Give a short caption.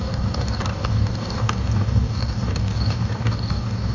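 Honey bees buzzing faintly at close range inside the hive, a steady low hum with many small ticks and crackles as they work propolis.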